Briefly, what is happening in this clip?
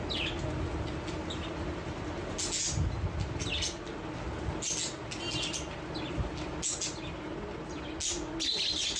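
Small caged pet parrots chirping: short, sharp, high calls scattered throughout, some in quick clusters, over a steady low hum.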